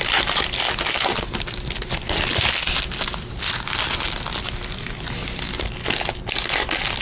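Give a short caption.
Crinkling of shiny plastic trading-card pack wrappers as they are handled and opened by hand. The crinkling comes in irregular bursts with a few quieter stretches.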